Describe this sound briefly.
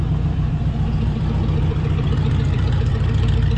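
Fuel-injected Ford 5.0 V8 in a 1949 Ford sedan, running at a steady idle.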